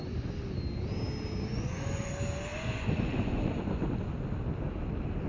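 Radio-controlled model jet's high whine rising in pitch in steps as it is throttled up for takeoff. About two and a half seconds in, the lower part of the sound drops out and the whine carries on fainter, over steady wind buffeting the microphone.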